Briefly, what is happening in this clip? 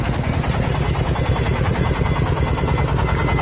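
Single-cylinder diesel engine of a soil-laden công nông three-wheeled truck running steadily under load, pulling through soft ploughed ground.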